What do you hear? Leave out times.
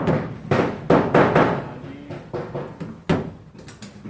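Irregular knocking and tapping of hand tools on plywood wiring boards, with several sharp knocks.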